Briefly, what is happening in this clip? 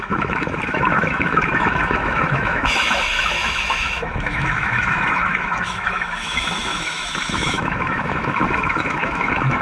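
Scuba diver breathing through a regulator underwater: a hiss on each inhale and a gurgling rush of exhaled bubbles, repeated in a slow rhythm of about six breaths.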